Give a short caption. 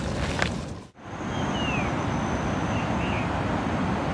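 Steady rush of running water.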